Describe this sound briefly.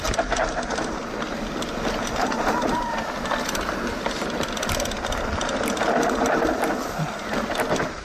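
Rurok Kanlaon enduro mountain bike riding down a dirt trail.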